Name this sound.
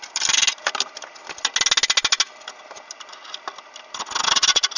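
woodworking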